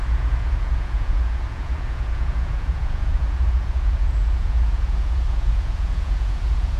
all the mornings of the ... - aug 20 2013 tuesday 06:51